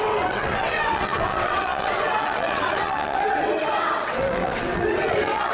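Crowd of fight spectators shouting and cheering, many voices overlapping.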